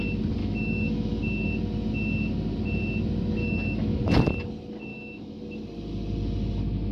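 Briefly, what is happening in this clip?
Excavator's diesel engine running steadily.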